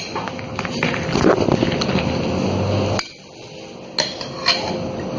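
Knife and spatula clinking and scraping against a ceramic plate as a slice of cake is cut and lifted out: a scatter of sharp clicks, with a short dead-silent break a little past halfway.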